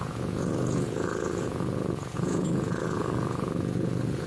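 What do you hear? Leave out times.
Oriental cats purring, a faint, steady, finely pulsing low rumble.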